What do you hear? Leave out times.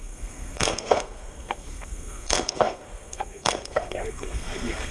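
Semi-automatic pistol fired at close range, about three dozen shots in strings with short pauses, many in quick pairs.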